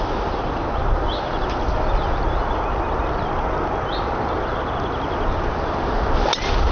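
A golf driver striking a ball off the tee: one sharp crack near the end. Under it, a steady outdoor background hiss and a few short bird chirps.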